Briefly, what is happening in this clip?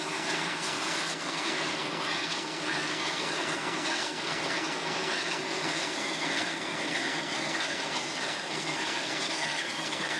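Narrow-gauge steam locomotive No. 168, a 4-6-0 ten-wheeler, moving slowly with its passenger train: a steady hiss with a faint high ring and no distinct exhaust beats.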